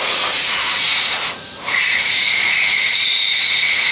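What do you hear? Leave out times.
Airbrush blowing air onto wet paint to push it around and thin it.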